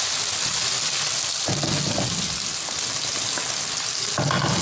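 Sliced onions sizzling steadily in hot oil in a kadhai, with a wooden spatula stirring and scraping the pan about one and a half seconds in and again, louder, about four seconds in.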